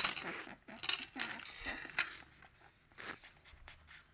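Plastic Lego pieces and a baseplate being handled and slid on a table: a dense scraping rattle for about the first two seconds, then a few scattered small clicks.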